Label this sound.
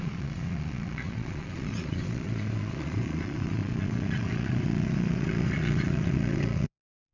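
engine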